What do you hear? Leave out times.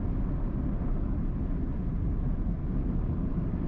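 A car driving at steady speed, heard from inside the cabin: a constant low rumble of engine and tyre noise on the asphalt.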